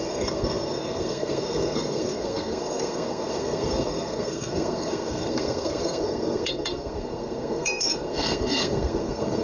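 Metal teaspoon stirring milk in a stainless steel saucepan over a gas canister camping stove, with the burner's steady hiss underneath. The spoon clinks against the pan a few times in the second half, and everything cuts off abruptly just before the end.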